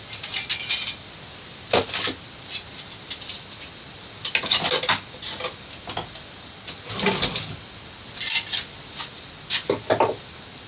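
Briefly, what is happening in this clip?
Hands rummaging for tools in a wooden workbench drawer.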